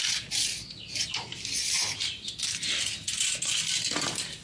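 Handling noise: irregular small clicks, taps and rustles over a faint low hum.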